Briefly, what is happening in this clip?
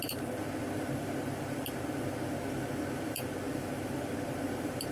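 Computer mouse clicking about a dozen times at irregular intervals.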